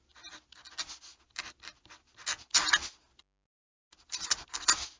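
Fountain pen nib scratching across paper while writing in cursive. It makes a run of short, faint, irregular strokes, pauses for a moment about three and a half seconds in, then makes a few more strokes.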